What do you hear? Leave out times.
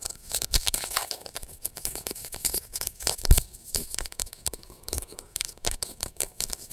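Teeth nibbling and biting on a wired earbud microphone and its cord held right at the mouth. It comes through as close, irregular crackling clicks and crunches, with a few sharper, louder bites.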